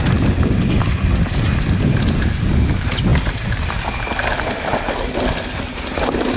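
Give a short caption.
Wind buffeting the microphone while a full-suspension mountain bike descends a dirt trail covered in dry leaves. The tyres roll and crunch over dirt and leaves, and the bike rattles with frequent short knocks over roots and bumps.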